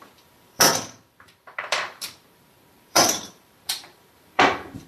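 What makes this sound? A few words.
casino chips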